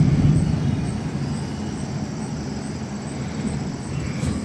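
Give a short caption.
Steady chirring of crickets at dusk.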